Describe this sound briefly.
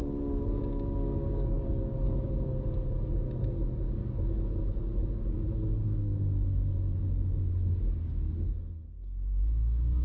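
Ferrari 458 Spider's 4.5-litre V8 running under acceleration.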